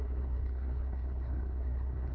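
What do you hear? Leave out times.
The engine driving the homemade hydraulic cylinder-disassembly machine, running steadily.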